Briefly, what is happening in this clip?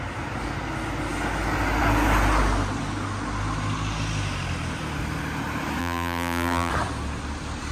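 Cars driving past on a street.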